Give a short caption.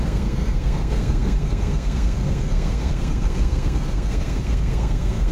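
Inside a car's cabin while driving: a steady deep rumble of engine and road noise, the engine note drifting slowly up and down.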